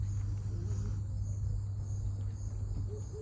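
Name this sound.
cricket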